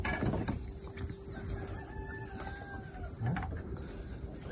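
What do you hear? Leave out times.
A steady, high-pitched chorus of insects runs throughout. Over it come scattered knocks and clatters of wooden pieces being picked up from a woodpile.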